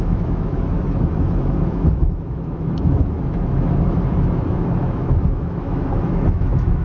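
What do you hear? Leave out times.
Car driving along a road.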